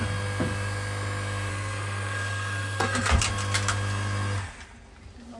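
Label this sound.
log splitter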